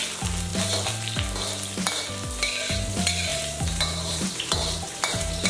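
Ginger, garlic and whole spices sizzling in hot oil in an iron wok, while a metal wok spatula scrapes and clacks against the pan again and again as they are stir-fried.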